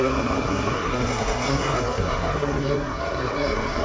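RC Super Cub model plane's motor and propeller running steadily in flight, heard from the onboard camera: a droning whine of several pitches over heavy wind rush on the microphone.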